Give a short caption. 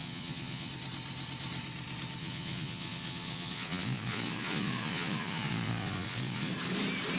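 Cammed 5.0 small-block V8 in a third-generation Chevrolet Camaro idling.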